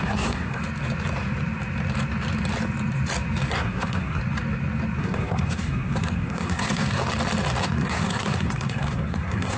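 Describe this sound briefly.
A cardboard soup box and a powder sachet being torn open and crinkled.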